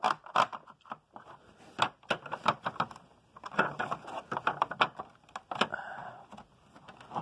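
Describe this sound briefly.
Irregular plastic clicks, knocks and scraping from the wheel-height adjustment mechanism of a Hoover Wide Path bagless upright vacuum being worked by hand on its upturned base. The adjustment is sticking.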